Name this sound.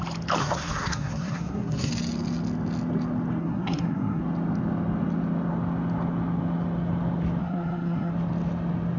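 trolling motor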